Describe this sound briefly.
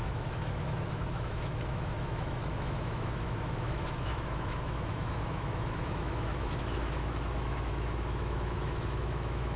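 Detroit Diesel engine of a Peterbilt 379 semi truck running steadily, a deep low drone, with a few light clicks.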